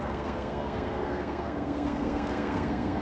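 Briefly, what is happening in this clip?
Ambient sound out on the water: motorboat engines running, with wind and waves.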